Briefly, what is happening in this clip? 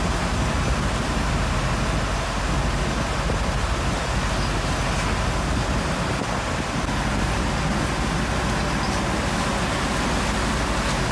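Seawater from breaking waves washing across a tanker's steel deck: a loud, steady rush of water and spray, with a low steady hum underneath.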